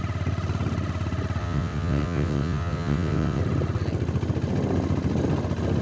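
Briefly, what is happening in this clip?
Motorcycle engine running steadily while riding.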